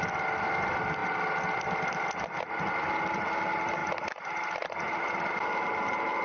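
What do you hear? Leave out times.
Yamaha Ténéré 700's parallel-twin engine running as the bike rides along a dirt track, its pitch drifting gently up and down with the throttle. A few short knocks come through as the bike rides over the rough ground.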